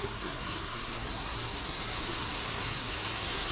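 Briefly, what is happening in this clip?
Steady cabin noise of a small private jet in flight, heard from the cockpit: a constant rush of engine and airflow over a low rumble, with a faint steady hum.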